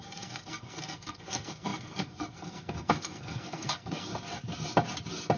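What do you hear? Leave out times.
Self-tapping screw being turned by hand with a screwdriver into the oven's sheet-steel back plate: an irregular run of small scraping clicks and creaks as the thread cuts into the metal.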